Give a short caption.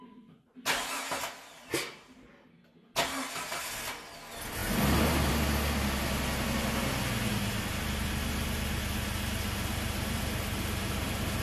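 Jeep 4.0 L straight-six cranked in a few short bursts to get oil circulating on its first start after a head gasket replacement.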